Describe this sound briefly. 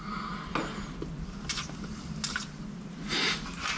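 Aerosol can of PB Blaster penetrating oil sprayed in a string of short spurts and clicks.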